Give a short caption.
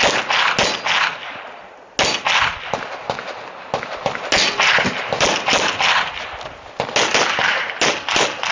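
Rapid handgun fire during a practical-shooting stage run.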